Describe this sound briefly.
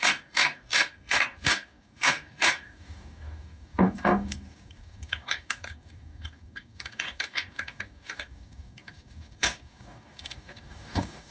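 Hand ratchet wrench clicking in quick, even strokes on the engine's bolts.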